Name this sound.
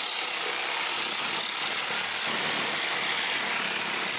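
reciprocating saw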